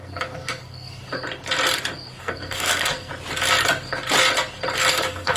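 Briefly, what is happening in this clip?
Ratchet wrench clicking in rapid runs as a split-ring socket unscrews the threaded ball joint split ring from a Dana 30 steering knuckle.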